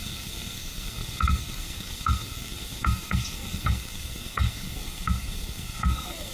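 Basketball bouncing on a plastic tile court, faint: about nine dribbles, each a dull thud with a short ping, roughly one every three-quarters of a second.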